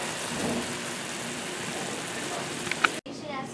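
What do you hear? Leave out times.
Beefsteak polypore slices frying in butter in a cast-iron skillet: a steady sizzle, with faint voices in the background.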